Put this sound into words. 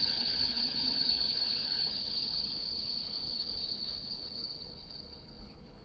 Sound effects > Vehicles
Train squeal
Train screeching past. Screeeee!
transportation, train, vehicle, engine, noise